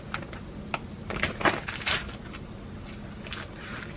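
Plastic packaging crinkling and rustling as a small chocolate cake is handled and unwrapped by hand, in short bursts of a few crackles, busiest around one to two seconds in.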